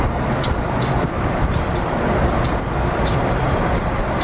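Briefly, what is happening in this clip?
A train rumbling along the track.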